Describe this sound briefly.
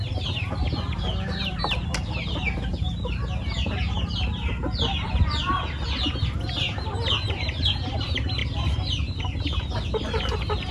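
A flock of chickens clucking continuously, with many short, high calls overlapping throughout.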